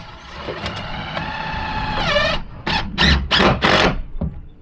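Power tool fastening an OSB wall sheathing panel: a steady whine that drops in pitch near its end, then four sharp, loud hits in quick succession.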